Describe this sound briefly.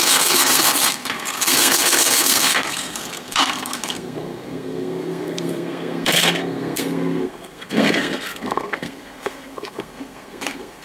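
A stiff brush scrubbing a small part of the impact driver clean in a tray of cleaning liquid.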